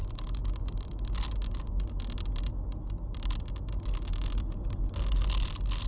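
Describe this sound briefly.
Car driving along a road, heard from inside the cabin through a dashboard camera: a steady low rumble of engine and tyres, broken by frequent crackling clicks.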